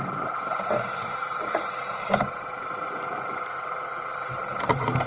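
Underwater ambience picked up through a camera housing: a steady hum with thin high tones that come and go, low rumbling, and a few sharp clicks and knocks, the loudest about two seconds in and again near the end.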